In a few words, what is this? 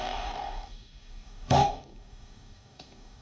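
hammer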